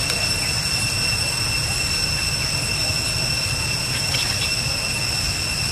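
Insects droning with a steady, unbroken high-pitched whine over a low outdoor rumble.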